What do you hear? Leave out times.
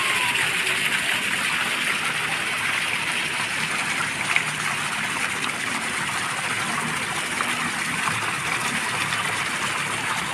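Fountain jets arcing and splashing into a shallow pool: a steady rush of falling water.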